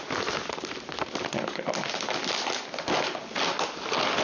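Plastic bag of peat-moss potting mix crinkling and rustling as soil is poured from it into a plant pot and the bag is handled, an irregular run of crackles.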